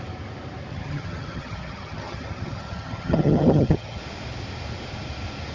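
Steady low background rumble, with a loud burst of rumbling noise on the phone's microphone lasting about half a second, a little past the middle.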